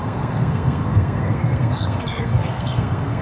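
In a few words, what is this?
songbird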